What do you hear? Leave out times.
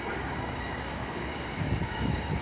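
R32 subway train pulling away along the elevated steel tracks: a steady rumble of wheels on rail with thin, high wheel squeal over it.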